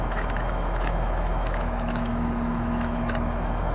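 Outdoor condenser unit of an R-22 central air conditioner running in cooling mode with a steady low hum, a faint steady tone joining for about two seconds in the middle. A few light clicks of a package being handled sit over it.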